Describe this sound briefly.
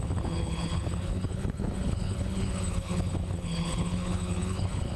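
DJI Phantom 1 quadcopter's four propellers and motors running steadily and loudly, heard close from the aircraft itself as it lifts off and climbs.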